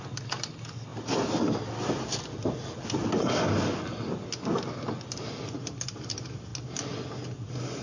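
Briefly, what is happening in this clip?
Irregular small metal clicks and scrapes as a new timing belt idler and its bolt are fitted onto the engine, over a faint steady low hum.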